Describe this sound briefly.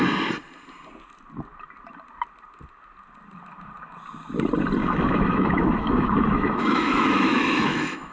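A diver breathing underwater through a scuba regulator.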